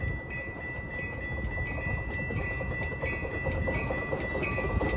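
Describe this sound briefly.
Metra bilevel commuter train, cab car leading, rolling into the station and passing close by.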